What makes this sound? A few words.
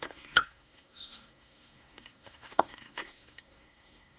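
mortar and pestle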